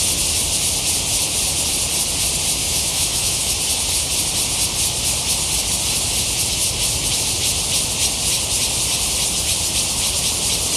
Traffic Sound, Cicadas cry
Zoom H2n MS+XY
Taipei City, Da’an District, 台北二號隧道, 17 July 2015